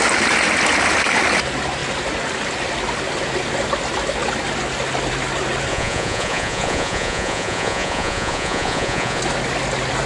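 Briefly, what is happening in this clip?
Garden pond fountain and small rock waterfall: steady splashing and trickling water.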